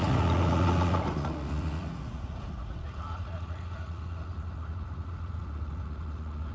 Lake St. near Hopkins Dr., Bear Lake, MI, USA - Last Vestiges of Cook's 66
Heavy Caterpillar machinery finishes demolition work and smooths the soil. A small green and white building, for many years the last remnant of Cook's 66 service station, has been torn down. Stereo mic (Audio-Technica, AT-822), recorded via Sony MD (MZ-NF810, pre-amp) and Tascam DR-60DmkII.